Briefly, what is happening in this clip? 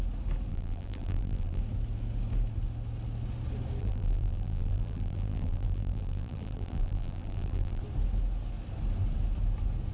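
Car driving on a wet road, heard from inside the cabin: a steady low rumble of engine and tyres with tyre hiss, and scattered light ticks of raindrops hitting the windshield.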